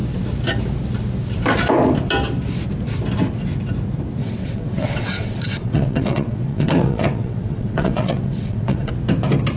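Brass water supply line fitting being threaded onto a dishwasher water inlet valve and then gripped with channel lock pliers: scattered metallic clicks and short scrapes, the loudest a little over a second in.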